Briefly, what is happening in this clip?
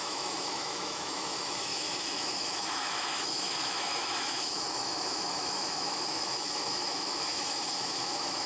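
Handheld butane kitchen torch flame hissing steadily as it caramelizes a sugar topping.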